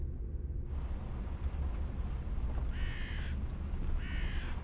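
Two harsh crow caws, each about half a second long, about three and four seconds in, over a steady low rumble. In the first second, the muffled hum of a car cabin cuts off into open-air ambience.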